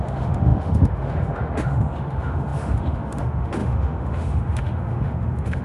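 Footsteps walking on an asphalt path, with a steady low rumble on the microphone.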